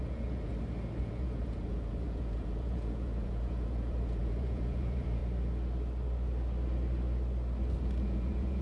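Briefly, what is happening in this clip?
Steady engine and road rumble heard inside a moving car's cabin, with a few brief clicks along the way.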